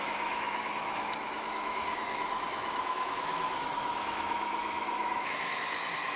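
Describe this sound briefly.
Radio-controlled model MAN truck driving: a steady whining motor hum with engine-like harmonics, whose pitch rises and falls as it speeds up and slows, and which changes abruptly several times.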